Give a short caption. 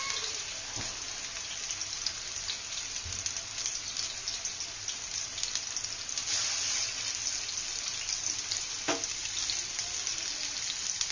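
Chicken seekh kebabs shallow-frying in hot oil in a non-stick pan, sizzling steadily.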